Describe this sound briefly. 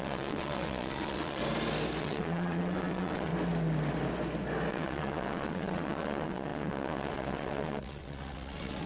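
GAZ-21 Volga car engines running hard and revving, the pitch rising and falling, with abrupt changes where the sound track cuts between shots. A steady low hum runs underneath.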